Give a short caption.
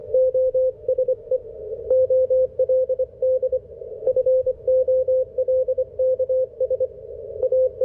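Morse code (CW) received on an HF amateur-radio receiver: a single tone around 550 Hz keyed on and off in dots and dashes, over band hiss narrowed to a slot around the tone by the receiver's CW filter.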